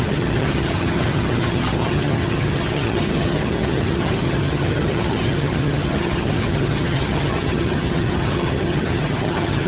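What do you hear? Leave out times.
Loaded coal train's hopper cars rolling steadily past: a continuous rumble of steel wheels on rail, with clicking over the rail joints.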